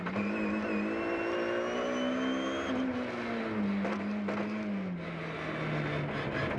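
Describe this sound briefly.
BMW rally car's engine heard from inside the cabin, driven hard: it revs up, drops in pitch at each shift or lift for a corner, and climbs again, over and over. A thin high whine rises and falls with it.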